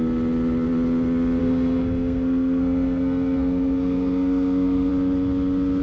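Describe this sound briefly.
Yamaha MT-15's 155 cc single-cylinder engine running hard at full throttle.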